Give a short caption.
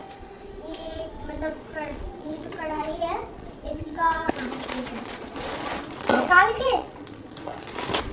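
Child talking while a stainless steel kadai is unwrapped, with a few sharp clicks and rustles from the plastic wrap and the steel pan being handled.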